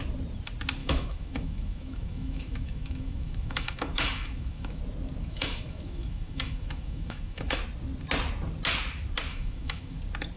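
Firewood burning in a cast-iron wood stove: faint, irregular sharp crackles and pops over a low steady rumble of the fire, stopping abruptly near the end.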